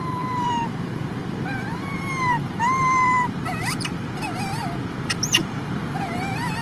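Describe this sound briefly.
Infant long-tailed macaque crying.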